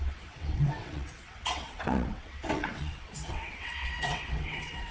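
Outdoor yard ambience with a low wind rumble and a few sharp knocks, and a distant animal call held for about a second near the end.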